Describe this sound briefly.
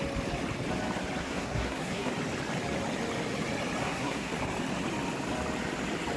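Fast-flowing mountain stream rushing over rocks, a steady loud roar of water with a rumbling low end.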